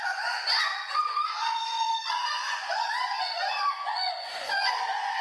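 High-pitched, continuous laughing and squealing from a person, with no clear words.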